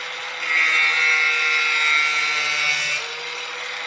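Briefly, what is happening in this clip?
Corded angle grinder running with a steady whine.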